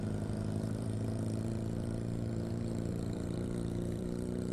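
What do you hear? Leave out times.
Motorcycle engine running under load while pulling up a steep road, its note rising slowly.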